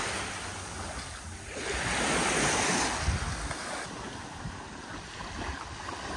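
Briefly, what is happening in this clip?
Sea surf washing onto a beach.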